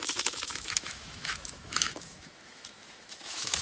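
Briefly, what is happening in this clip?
Aluminium foil being folded and crumpled by hand, crinkling in two spells.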